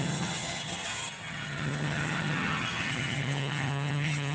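Classic off-road motorcycle engine running hard under throttle on a dirt course, its pitch dropping briefly about a second in, then rising again.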